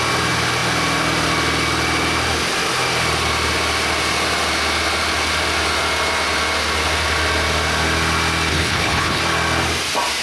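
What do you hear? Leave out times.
Handheld electric saw running and cutting through a wooden board.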